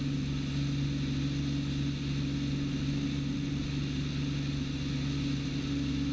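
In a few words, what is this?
airplane engine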